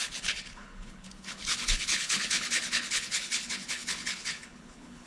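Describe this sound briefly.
Garlic cloves being grated on a small handheld metal grater.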